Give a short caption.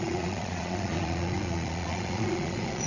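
JCB crawler excavator's diesel engine and hydraulics running steadily as it works, a low drone with a higher whine that rises and falls slightly.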